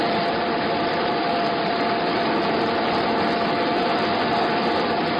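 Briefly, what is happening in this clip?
Wheat flour milling machine running steadily and loudly while grinding, with a steady whine over the mill's noise.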